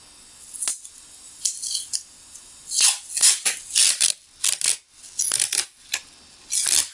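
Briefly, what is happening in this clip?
Cheap adhesive tape being pulled off its roll and torn in many short, irregular rips, with handling noises in between.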